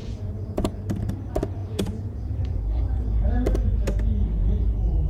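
Computer keyboard keystrokes: a handful of sharp, separate key clicks over about four seconds as a sudo password is typed and a 'y' confirmation is entered, over a faint low hum.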